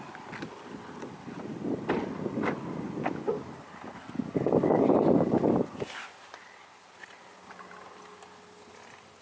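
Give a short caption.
Footsteps and irregular handling noise beside a car.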